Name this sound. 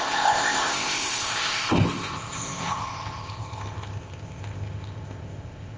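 electric drill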